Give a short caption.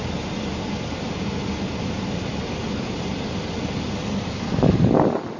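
Scania R410 truck's 13-litre six-cylinder diesel engine idling, heard from inside the cab as a steady low drone.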